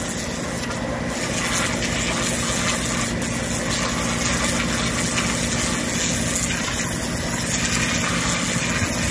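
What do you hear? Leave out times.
Pressure washer running steadily, its motor and pump humming without a break, as the high-pressure water jet sprays the mud off a hanging wheel-loader transmission casing.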